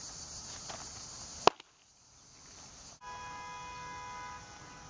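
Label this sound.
catcher's mitt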